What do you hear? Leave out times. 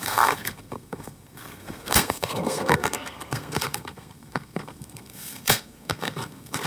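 Scissors working at the plastic packing strap around a cardboard box.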